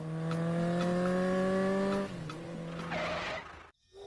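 A vehicle engine running with a steady drone that rises slowly in pitch, then drops and fades about two seconds in. A short hiss sounds about three seconds in, and the sound cuts off abruptly just before the end.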